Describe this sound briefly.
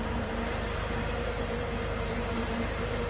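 Truck-mounted loader crane's engine and hydraulic pump running steadily, a constant mechanical hum with a held tone.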